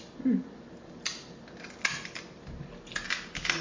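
Close-miked crab shells cracking and snapping as they are broken apart by hand and bitten, a sharp crack about every second with a quick cluster of them near the end. A short hummed sound comes about half a second in.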